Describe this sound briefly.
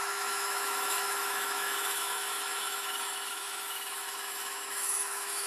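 Bandsaw running and cutting curves through a thick softwood block: a steady motor hum under the continuous hiss of the blade in the wood.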